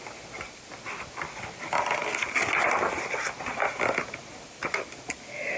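Paper rustling and soft handling clicks as a page of a hardcover picture book is turned, strongest about two seconds in.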